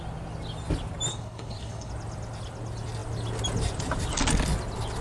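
Birds chirping faintly, with a fast run of high ticking notes in the middle, over low steady outdoor hum. A single sharp click about four seconds in.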